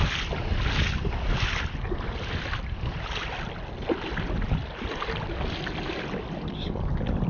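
Wind buffeting the microphone in uneven gusts, over a hiss of moving river water.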